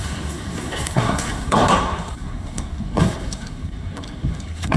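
Footsteps and handling knocks while walking to a car, with two sharp knocks, then a car door shut with a heavy thump near the end.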